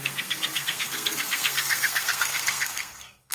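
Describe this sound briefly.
American Flyer 312AC Pacific toy steam locomotive running on S-gauge track: its electric motor and gears whir with a fast, even clatter.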